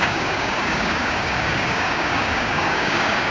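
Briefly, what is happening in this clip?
Jet aircraft noise on an airfield.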